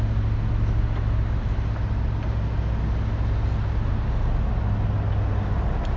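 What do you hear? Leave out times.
Large diesel engines of a John Deere 470G track excavator and a waiting dump truck running steadily under load while the excavator digs and loads the truck.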